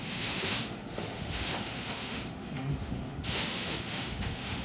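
Clear plastic bag crinkling and rustling in repeated loud bursts as an electric thermal pot is pulled out of it and the wrapping is pushed aside.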